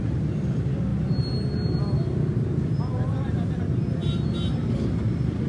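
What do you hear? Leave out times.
Busy street ambience: a steady traffic rumble with vehicle horns tooting several times, and voices in the background.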